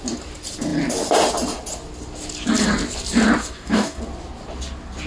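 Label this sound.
dog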